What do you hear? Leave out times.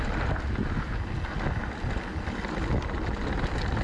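Wind rushing over the microphone of a handlebar-mounted camera on a mountain bike riding a dirt trail, a steady low rumble with tyre noise on dirt and loose rock mixed in.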